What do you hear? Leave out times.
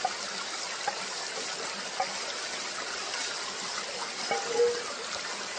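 Brook water trickling steadily, with scattered short knocks and splashes as a cooking pot is scrubbed clean with a branch in the stream.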